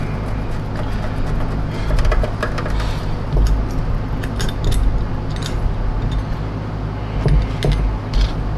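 Scattered light metallic clicks and rattles of small screws and parts being picked over in a metal parts tray and handled with a screwdriver, over a steady low hum.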